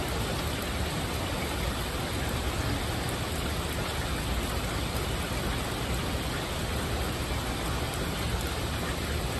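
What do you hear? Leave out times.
Steady rain falling: an even hiss that holds at a constant level throughout.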